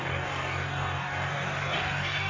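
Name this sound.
tractor engine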